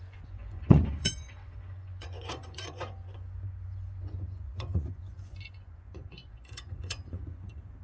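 Steel parts of a rotary tiller being handled during assembly: one loud metal clank about a second in with a brief ringing, then scattered lighter clicks and clinks as the blade extensions and their bolts are put in place.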